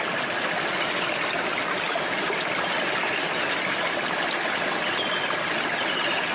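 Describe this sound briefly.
Small woodland stream and low waterfall trickling and splashing over rocks into a pool: a steady, even rush of water.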